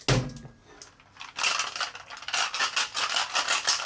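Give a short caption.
Ice being shaken hard in a metal tin-on-tin Boston shaker.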